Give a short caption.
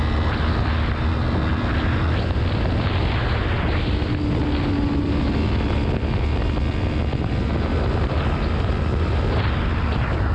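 Wind buffeting the camera microphone over the steady running of a 2019 Yamaha MT-25/MT-03's parallel-twin engine at road speed, the engine note shifting a little in pitch.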